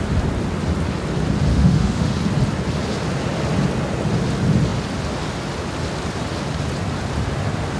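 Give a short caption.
Summer thunderstorm.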